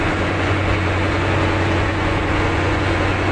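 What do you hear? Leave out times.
Fishing boat's inboard engine running steadily while towing a disabled purse seine boat, an even low hum that holds the same pitch throughout.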